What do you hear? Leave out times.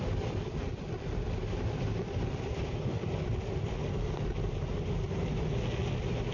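Car cabin noise while driving: a steady engine hum mixed with tyre and wind noise.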